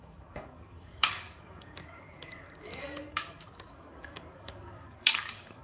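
Cooked crab claw shells being cracked open while eating: two sharp cracks, one about a second in and a louder one later, among lighter clicks and crunches.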